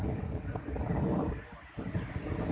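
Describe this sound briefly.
Wind buffeting the microphone in loud, irregular gusts, with a crowd of people talking underneath.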